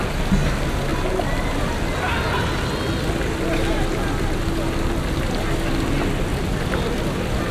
paris, rue brisemiche, stravinsky fountain
the famous jean tinguely - stravinsky fountain recorded in october 2009, unfortunalely half of the fountain objects are not working any more. in the background skater and tourist crowd
international cityscapes - social ambiences and topographic field recordings